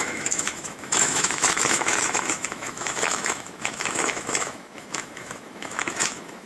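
Small plastic zip bag crinkling as it is opened and handled, with scattered light clicks of small wooden game pieces shifting inside it and in the hand.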